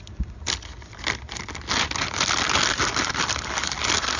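Scissors snipping into a thin plastic Happy Meal toy bag, a few sharp clicks, then the bag crinkling steadily as it is pulled open and handled, louder in the second half.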